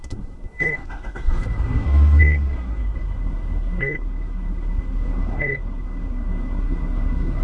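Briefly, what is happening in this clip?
A run of car engine starts heard from the driver's seat: a Chevrolet truck's engine idling.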